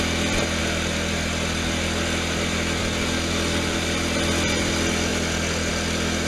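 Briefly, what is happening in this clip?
Riding lawn tractor's engine running steadily under way, its pitch holding constant with no revving.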